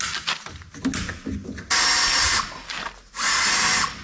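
Power drill running in two short bursts, the second a little longer, as a hole is drilled into an engine oil filter to drain the oil out. A few knocks come before the drill starts.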